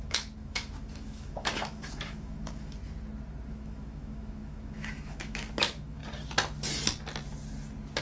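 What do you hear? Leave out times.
Sliding-blade paper trimmer cutting cardstock squares: scattered clicks, taps and scrapes of the blade carriage, trimmer parts and paper being placed and pulled away. A steady low hum runs underneath.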